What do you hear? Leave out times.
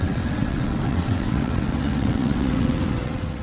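Motorcycle engine running while riding slowly through traffic, under a heavy, fluctuating rumble of wind and road noise on the microphone.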